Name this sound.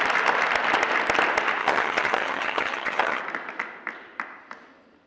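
applause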